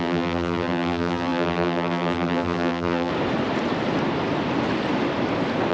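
Steady rushing of fast, heavy river current flowing through from a dam, an even noise with no distinct events.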